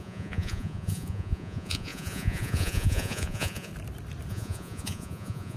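Dry fallen nuts and leaf litter crunching and clicking underfoot and in the hands: a handful of sharp clicks and crunches, the strongest around the middle, over a low rumble.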